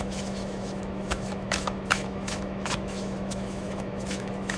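A deck of healing cards being shuffled by hand: a string of short, irregular flicks and snaps, a few a second, as the cards slide over each other. A steady low hum runs underneath.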